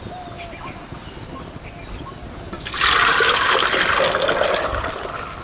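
Melted cane jaggery syrup being poured from a wok into a stainless steel pot. It starts splashing about two and a half seconds in, runs for about two seconds, and then thins out toward the end.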